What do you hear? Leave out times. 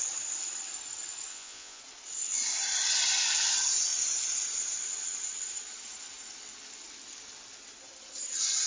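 Hot oil sizzling as batter-coated susiyam balls deep-fry in a pan.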